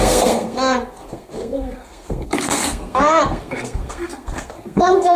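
Dishes and cutlery clinking and clattering as a meal is served and eaten, with children's voices in between.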